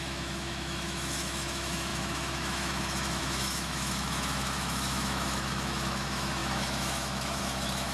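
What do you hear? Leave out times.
Tractor engine running steadily while pulling a finger-wheel hay rake, with the rake wheels rustling and swishing through cut hay.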